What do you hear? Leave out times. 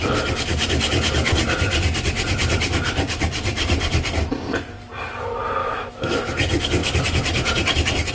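Hand-drill friction fire: a mule's tail (horseweed) stalk spindle spun back and forth between the palms, grinding into a cedar hearth board with a fast, steady rubbing rasp.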